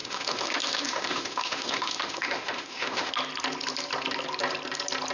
Mériel, France - Water Flowing on a metal collector in the Abandoned Quarry
Il y a une source dans les carrières abandonnées d'Hennocque.
Une plaque de tôle a été placé de façon à récupérer l'eau et à l'amener dans un tonneau.Le tout est recouvert de calcaire depuis des décennies.
Some of the tunnels of the abandonned Quarry Hennocque are flooded.
Here the water felt on a kind of gutter that go into a drum
which is completely calcified, to collect it.
/zoom h4n intern xy mic
5 January, ~10:00